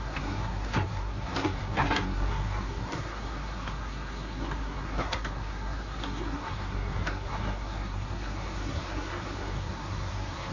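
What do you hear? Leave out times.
A steady low engine-like drone, with scattered short clicks and knocks.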